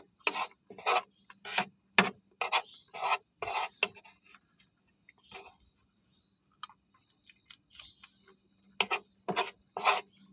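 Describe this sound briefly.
Steady chirring of crickets.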